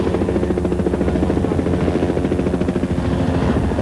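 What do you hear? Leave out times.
Medevac helicopter lifting off and climbing overhead, its rotor beating steadily and fast.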